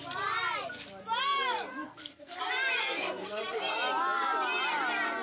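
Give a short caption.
A group of children's voices, high-pitched, talking and calling out over one another in words the recogniser could not make out.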